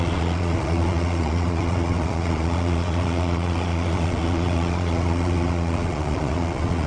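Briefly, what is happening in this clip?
Cessna 188 agricultural plane's piston engine and propeller running steadily in flight, heard from inside the cockpit: a loud, even drone with a strong low hum.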